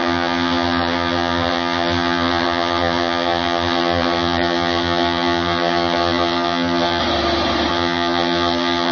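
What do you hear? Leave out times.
Crown tracked rice combine harvester's diesel engine running steadily as the machine creeps up loading ramps onto a truck bed.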